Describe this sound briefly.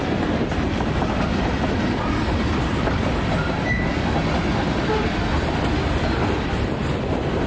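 Freight cars rolling past a grade crossing: a steady, loud noise of steel wheels on rail, keeping the same level throughout.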